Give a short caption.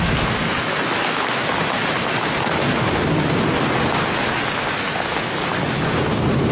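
Steady rain falling.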